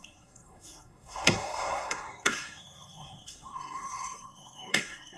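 Tableware clinks and handling noise of a meal: three sharp clinks of utensils or dishes spread over a few seconds, with a short rustle around the first.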